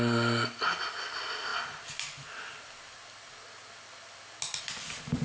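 A man's voice holding a short hesitation sound, then a few faint separate clicks and a low thump, the clicks typical of a computer mouse.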